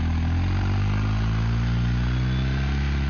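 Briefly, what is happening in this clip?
BMW R 1250 GS boxer twin revved while standing still, through a Jekill and Hyde Nomad aftermarket exhaust.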